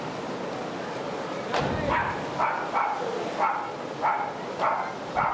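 Waterfall rushing steadily. About one and a half seconds in, after a sharp click, a dog starts barking repeatedly, about two barks a second, louder than the falls.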